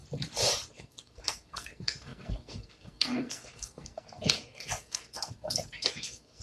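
Boiled peanuts being shelled and eaten: faint, irregular small clicks and cracks of soft shells being split and picked from a bowl, mixed with chewing.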